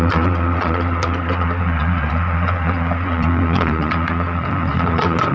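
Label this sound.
vehicle engine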